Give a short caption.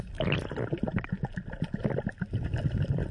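Underwater sound of scuba breathing through a regulator.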